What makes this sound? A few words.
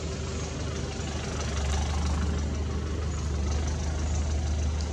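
engine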